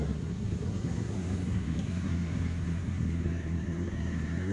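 Motorcycle engines running at low revs close by, a steady low drone.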